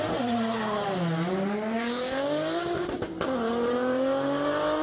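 Drag-racing cars accelerating hard away down a street, the engine pitch climbing through the gears with sudden drops at upshifts shortly after the start and about three and a half seconds in. A short crack comes at the second shift.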